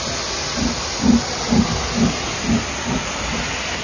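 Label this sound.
steam locomotive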